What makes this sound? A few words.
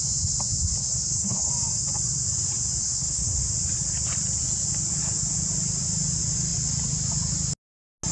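insect chorus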